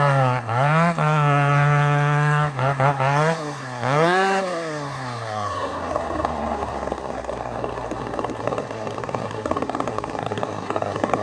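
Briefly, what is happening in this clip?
Two-stroke chainsaw idling with quick throttle blips.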